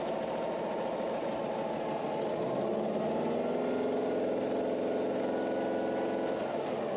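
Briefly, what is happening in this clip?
Panhard AML60 armoured car's air-cooled flat-four petrol engine idling.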